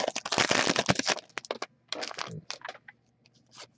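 Foil wrapper of an Upper Deck SPx hockey card pack being torn open and crinkled, a dense crackle for the first second and a half, then scattered light clicks as the cards are handled.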